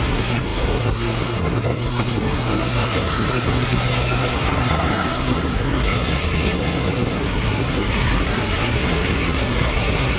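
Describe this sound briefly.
Sport motorcycle engine heard from the rider's seat, accelerating hard.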